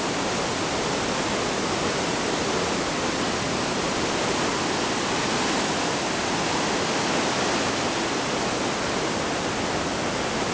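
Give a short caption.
Steady rush of a fast turquoise river churning into whitewater through a narrow rocky gorge, an even unbroken noise.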